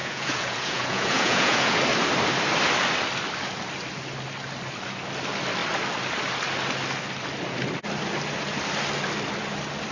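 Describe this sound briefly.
Small waves breaking and washing over the rocks of a jetty.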